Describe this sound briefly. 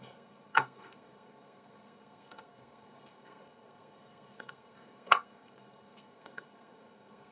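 Scattered computer mouse clicks, some in quick pairs, over near-silent room tone.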